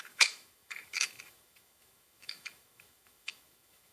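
About a dozen irregular sharp clicks and taps from a small black plastic coin-magic prop being handled in the hands. The loudest click comes about half a second in, with a cluster around a second in and sparser clicks after.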